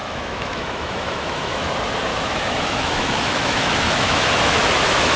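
Waterfall: a steady rush of falling water, growing gradually louder.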